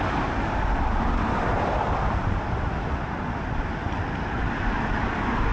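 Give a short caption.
City street traffic: a steady wash of road noise.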